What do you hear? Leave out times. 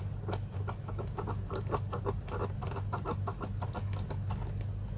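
Scissors snipping and a cardboard laptop box being handled as it is opened: many scattered small clicks and scrapes, a few sharper ones, over a steady low hum.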